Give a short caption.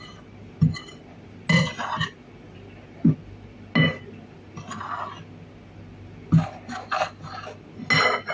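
Metal spoon clinking against a glass mixing bowl while stirring dry flour and spices, in irregular sharp taps with a brief ring and some softer scraping.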